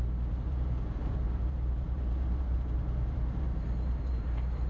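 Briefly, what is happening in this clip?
Inland cargo ship's diesel engine running steadily while pushing the loaded ship upstream, a deep, even hum heard inside the wheelhouse.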